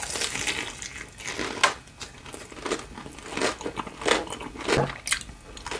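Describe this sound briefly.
Close-miked biting and chewing of a deep-fried sushi roll with a crisp fried coating: crackly crunches and wet chewing clicks, with several spells of louder crunching as fresh bites are taken.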